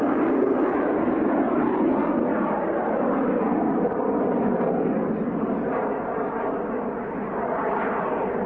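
De Havilland Sea Vixen's twin Rolls-Royce Avon turbojets, heard as a steady loud jet rush while the aircraft flies a display pass overhead. The sound dips slightly about seven and a half seconds in.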